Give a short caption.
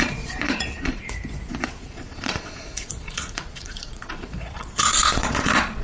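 Close-miked crunchy chewing of puffed crackers.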